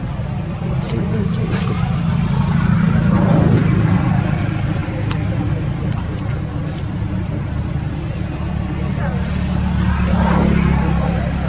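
A low engine hum of motor vehicles that swells twice, as if vehicles pass by, with faint voices in the background.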